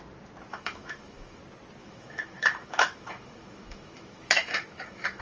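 Plastic lens caps clicking and scraping as they are handled and twisted onto a Canon EF 50mm f/1.4 USM lens: a few scattered clicks, then a quick run of clicks near the end.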